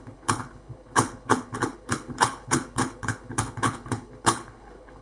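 Diansheng Galaxy Kilominx M magnetic puzzle being turned by hand: a quick run of sharp plastic clicks, about three a second, as each face turn snaps into place under its magnets. The clicking stops shortly before the end.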